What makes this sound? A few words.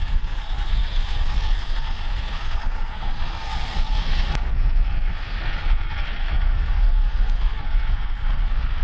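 tractor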